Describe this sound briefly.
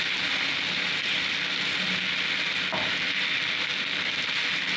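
Sliced onions and capsicum sizzling steadily in a frying pan as they are stirred with a wooden spatula, which knocks lightly against the pan a few times.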